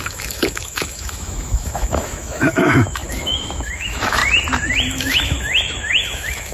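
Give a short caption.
Bare hands pressing and working wet clay.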